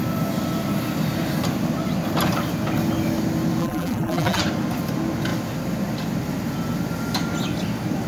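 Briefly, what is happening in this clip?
JCB 3DX backhoe loader's diesel engine running steadily under load while the backhoe digs a drain trench, with a few sharp knocks from the bucket and arm.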